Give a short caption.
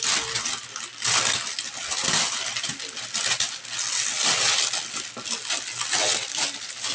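Thin plastic courier bag crinkling and rustling as it is torn open and pulled off a cardboard box, with irregular sharp crackles.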